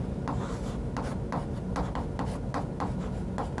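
Chalk writing on a chalkboard: a quick, uneven series of sharp taps and short scratches, about three a second, as the chalk strikes and drags across the board.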